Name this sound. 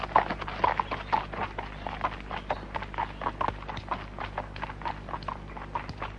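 horse hooves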